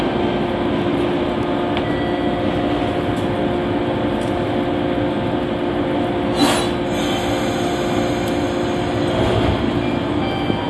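A 415 series electric train idles at the platform with a steady electrical hum. About six and a half seconds in, its line breaker closes with a single sharp clunk as power is taken to start the train.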